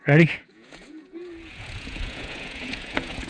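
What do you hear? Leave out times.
Mountain bike rolling fast down a dry, loose dirt trail: a steady rush of tyre and ride noise with a few sharp knocks as the bike hits bumps.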